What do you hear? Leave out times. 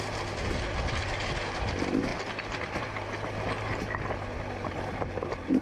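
2022 GASGAS EC250 two-stroke dirt bike engine running at low revs while being ridden slowly over loose rock, its note rising briefly a handful of times as the throttle is worked.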